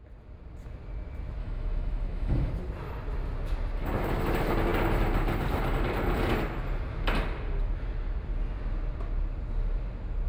Art Center, Kaohsiung City - Construction Exhibition
Construction Exhibition
Sony PCM D50+ Soundman OKM II